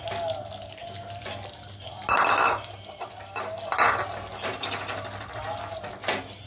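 Metal spatula scraping and knocking against a steel pan while stirring a thick mixture of flour and ghee. There is a loud scrape about two seconds in, another about three and a half seconds in, and a sharp click near the end.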